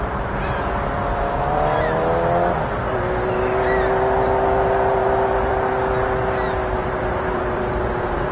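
A distant engine running with a steady hum, its pitch rising slightly about one and a half seconds in and then holding steady, over a constant outdoor rumble. A few faint short high chirps are heard now and then.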